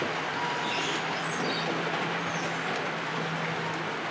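Gauge 0 model freight train running along the layout track: a steady rolling noise of wheels on rail, with a low steady hum through most of it.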